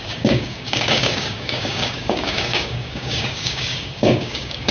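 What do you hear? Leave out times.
Gloved hands sifting and squeezing loose dyed gym chalk powder, a soft steady crunching and patter of the powder, with about six short sharp clicks as lumps or a chalk block are pressed.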